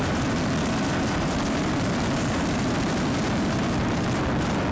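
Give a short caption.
Loud, distorted continuous roar and hiss of fireworks fountains shooting columns of sparks, overloading the microphone.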